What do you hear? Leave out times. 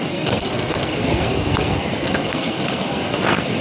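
Scattered small clicks and crunches over a steady outdoor hiss, from someone walking over loose rock while holding the camera.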